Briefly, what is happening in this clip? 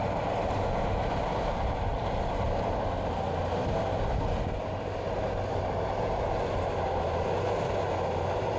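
Shantui crawler bulldozer's diesel engine running steadily under load, with the clatter of its steel tracks as it pushes and levels soil and stone.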